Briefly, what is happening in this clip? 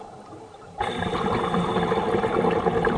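Scuba diver breathing through a regulator underwater: short hissing inhalations alternating with longer bubbling exhalations, about five breaths in a slow, regular rhythm.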